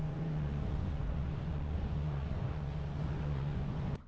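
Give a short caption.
Motorboat engine running steadily at speed, with the rush of wind and water.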